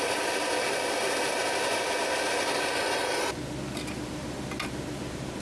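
A steady hiss that starts abruptly, runs for about three and a half seconds and cuts off suddenly, followed a second later by a single light click.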